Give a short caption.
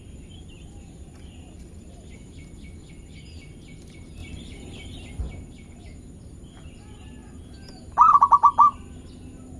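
Zebra dove (perkutut) cooing.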